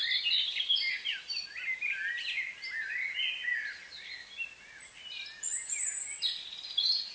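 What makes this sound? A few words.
bird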